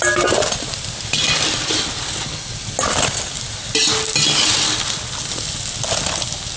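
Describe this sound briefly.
Potatoes and sausage frying in a pan, sizzling steadily.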